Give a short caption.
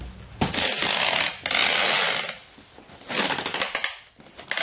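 Packing tape pulled off a handheld tape gun dispenser and pressed along the seams of a cardboard box, sealing it shut.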